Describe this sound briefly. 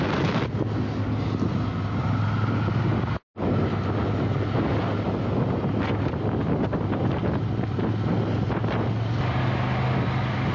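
Ducati Scrambler motorcycle engine running steadily on the move.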